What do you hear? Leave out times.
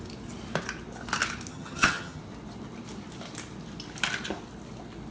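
A dog licking and mouthing raw turkey hearts in a clear plastic tray, making scattered wet smacks and clicks of the plastic tray.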